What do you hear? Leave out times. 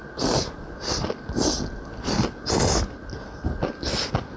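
Jjamppong noodles slurped in a run of short, quick sucking pulls.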